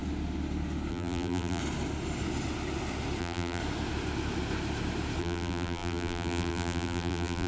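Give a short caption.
John Deere 5045D tractor's three-cylinder diesel engine running steadily under load, driving an Ajmer thresher threshing paddy, with the threshing drum's whir over the engine drone.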